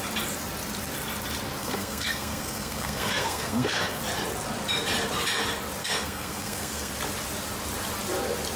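Steak sizzling on a hot iron serving plate: a steady frying hiss, with a few short clicks in the middle.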